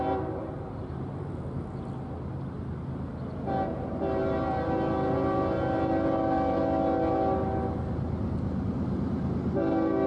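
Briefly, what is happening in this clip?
CSX freight train's diesel locomotive horn sounding the grade-crossing signal, long, long, short, long, as the train approaches. After the last blast the rumble of the locomotives and the wheels on the rails grows steadily louder as the train draws close.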